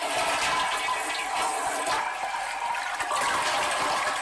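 Toilet flush: a loud, steady rush of water that begins to fade near the end.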